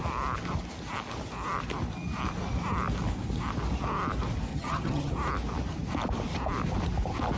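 Black leather electrician's safety boots (VanVien Omega) creaking with each step on concrete, a short croak about twice a second like 'rat, rat, rat', which he likens to a frog. He takes it for the leather flexing and stretching as he walks, and thinks it normal.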